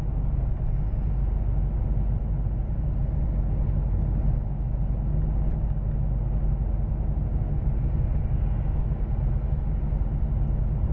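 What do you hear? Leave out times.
Steady low rumble of a Scania truck's diesel engine and its tyres on the wet road, heard from inside the cab.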